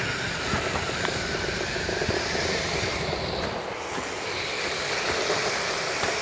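Lego model locomotive's small electric motor and gears running with a faint whine as its plough pushes through snow, under a steady rush of wind on the microphone and a few small clicks.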